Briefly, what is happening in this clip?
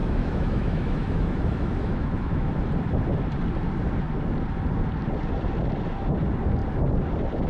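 Steady, loud wind rush on the microphone of a camera carried on a moving road bicycle.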